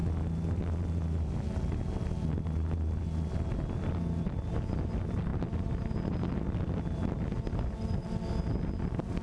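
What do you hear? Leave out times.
DJI Phantom 2 quadcopter's electric motors and propellers buzzing steadily in flight, heard from right under the rotors.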